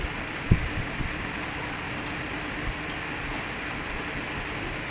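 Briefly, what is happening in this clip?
Steady fan-like whooshing noise.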